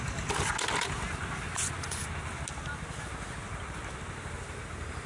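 Several sharp clicks and knocks of hard plastic toys being handled and dropped into a plastic basket, the loudest cluster about half a second in, over a steady low rumble.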